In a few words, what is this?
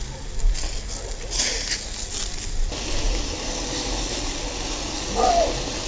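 grilling meat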